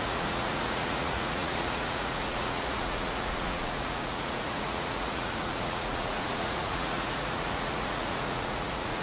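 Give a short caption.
Steady, even hiss with no distinct source.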